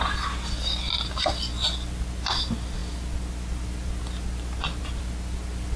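Page of a large art book being turned: faint paper rustling with a few sharp flaps and taps, the sharpest about two and a half seconds in.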